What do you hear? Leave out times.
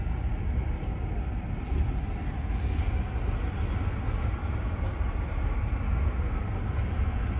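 Steady low rumble of indoor shop background noise, with no single distinct sound standing out.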